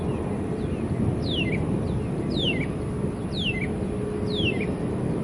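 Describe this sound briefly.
Bird calls.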